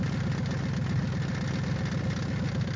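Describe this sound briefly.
1993 Chevrolet Z71's 5.7 L 350 V8 running, with a rapid clacking knock from a flexplate cracked all the way around its bolts.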